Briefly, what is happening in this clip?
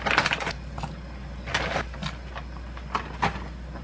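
Kitchen knife slicing an onion on a wooden cutting board.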